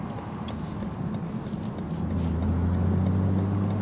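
Turbocharged inline-six of a 2024 BMW Z4 M40i driving under throttle, heard from the open cockpit with road and wind noise. Its low note is unsettled for the first couple of seconds, then holds steady at a lower pitch and grows slightly louder.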